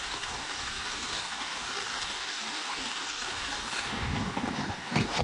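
Steady rushing of running water, such as a snowmelt mountain stream. From about three and a half seconds in, a low rumble of wind on the microphone rises, and a few sharp knocks come near the end.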